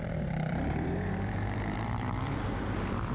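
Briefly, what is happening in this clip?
CFMOTO CFORCE 625S ATV's single-cylinder engine running at speed under way, with wind noise over the microphone.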